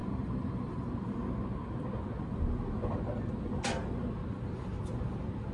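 Steady low rumble of a Seibu Laview limited express train running, heard inside the passenger cabin, with a dull thump a little before halfway and one sharp click just after halfway.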